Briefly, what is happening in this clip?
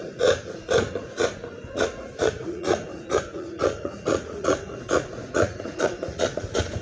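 Scissors cutting through fabric on a table.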